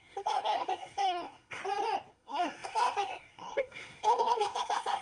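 Baby laughing in repeated high-pitched bursts, with a quick run of laughs a little past three and a half seconds in.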